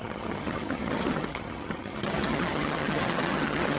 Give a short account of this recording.
Fireworks ricocheting off of the concrete walls of the Federal Court House. Recorded with a Marantz PMD661 and a pair of DPA 4060s